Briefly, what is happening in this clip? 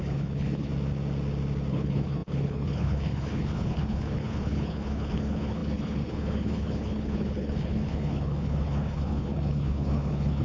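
A Stampe SV.4 biplane's Renault four-cylinder inline engine and propeller running steadily in flight. It is heard from the open cockpit, with wind rush over it.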